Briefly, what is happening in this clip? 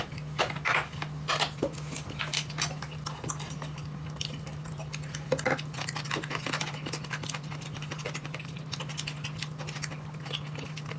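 Mealtime eating sounds: scattered sharp clicks of tableware against bowls and some chewing, over a steady low hum.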